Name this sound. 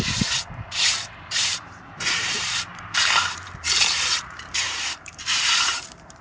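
scraping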